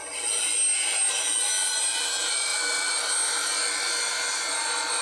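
Bowl gouge held in a Wolverine jig against a spinning bench grinder wheel, giving a steady hissing grind that eases briefly at the start and then holds. Steel is being taken off the gouge's tip to get rid of a low spot in the edge.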